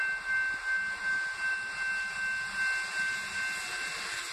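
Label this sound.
level crossing bell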